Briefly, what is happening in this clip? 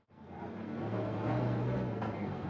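Roadside street ambience.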